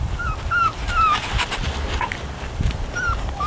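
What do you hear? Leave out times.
West Siberian Laika puppy whimpering: a quick run of short, high cries.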